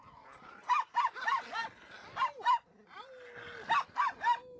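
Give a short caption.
Small dogs barking and yapping in play: short, high-pitched barks in quick runs of two to four.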